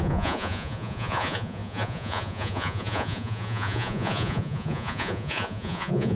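Paper banknotes and a paper envelope rustling and crinkling as cash is handled and slipped into the envelope, with short irregular paper clicks and rustles throughout.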